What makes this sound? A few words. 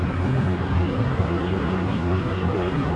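outdoor ambience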